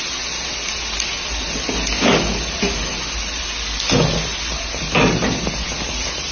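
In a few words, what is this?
frying food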